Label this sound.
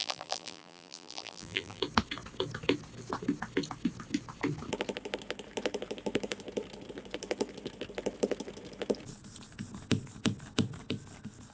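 sandpaper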